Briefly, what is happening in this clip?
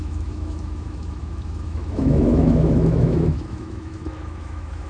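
Steady low rumble with a faint hum on a small fishing boat: an idling boat engine and wind on the microphone.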